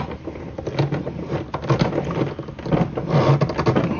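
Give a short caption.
Irregular small metal clicks and taps of an 11 mm socket on a hand driver tightening the nut on a motorcycle tour-pack lock cylinder.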